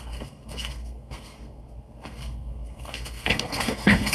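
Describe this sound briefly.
A trading card being slid into a plastic sleeve and rigid plastic holder: soft, irregular plastic rustling and crinkling with a few sharper clicks and taps.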